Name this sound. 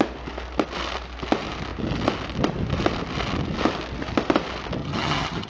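fireworks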